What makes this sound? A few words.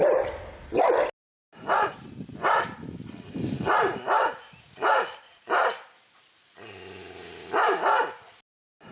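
dog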